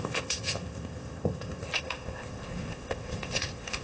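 Light, irregular clicks and taps of a pair of hardwood burl knife-handle scales knocking together as they are handled, several in quick succession in the first second, then a few more spaced out.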